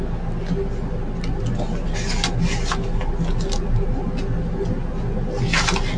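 Paper pages of a handmade journal rustling as they are turned and lifted by hand, with short crinkles about two seconds in and again near the end, over a faint steady hum.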